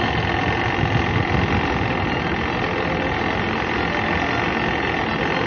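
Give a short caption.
Costway twin-tub mini washing machine's spin motor running steadily with a hum, the spin basket turning too slowly to spin the clothes dry, which the owner puts down to too much water or too many clothes in it.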